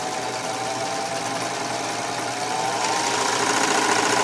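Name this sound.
serger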